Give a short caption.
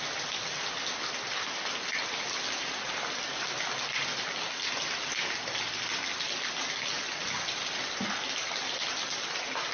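Gentle rain falling steadily.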